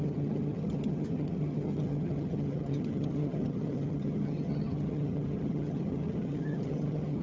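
Steady cabin noise of an Airbus A320 in flight on approach: the deep, even rush of engines and airflow heard from a window seat by the wing, with a faint steady hum running under it.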